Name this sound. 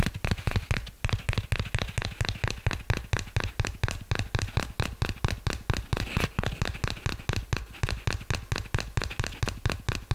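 tapping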